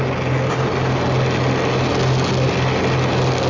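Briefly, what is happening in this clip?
Volga hydrofoil motorboat running at speed: a steady engine drone under rushing wind and water noise.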